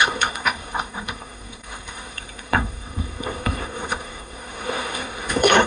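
Small metallic clicks and taps as a steel cotter pin is pushed into the cottered crank arm on the bottom bracket spindle and the parts are jiggled into line. There is a cluster of light clicks at first, a duller knock near two and a half seconds in and one sharp, louder click a little after four and a half seconds in.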